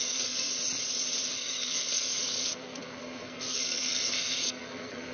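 Oak napkin ring spinning on a wood lathe, hand-sanded with sandpaper: a steady rubbing hiss over the lathe motor's hum. The rubbing breaks off briefly about two and a half seconds in and again near the end, leaving only the hum.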